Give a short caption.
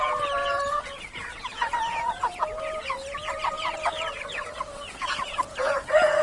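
Domestic chickens: many young chicks peeping in quick, dense chirps, mixed with lower, longer clucking calls.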